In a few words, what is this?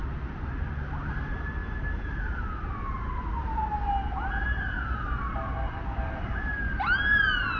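siren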